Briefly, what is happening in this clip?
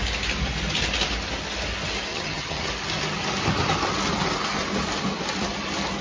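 Lionel electric toy steam locomotive and tender running past on three-rail track: a steady motor hum with the rolling rattle of the train.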